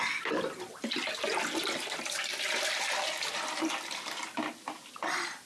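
Bathwater splashing and pouring from a plastic toy watering can and funnel: a few splashes near the start, a steady trickle for several seconds, then more splashes about four and a half seconds in.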